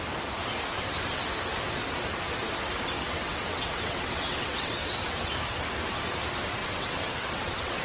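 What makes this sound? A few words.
bird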